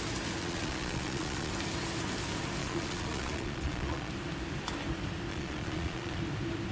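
Prawns sizzling and bubbling in a wok in freshly added sauce, a steady frying hiss, with a steady low hum underneath. A metal spatula clinks against the pan near the end.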